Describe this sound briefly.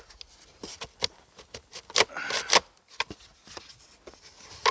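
A scattering of short, sharp clicks and knocks at irregular intervals.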